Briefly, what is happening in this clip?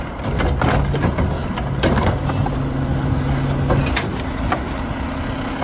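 Mack LR garbage truck with a Heil Odyssey Curotto-Can body at work: the diesel engine runs with a steady hydraulic whine and repeated metal clanks and bangs.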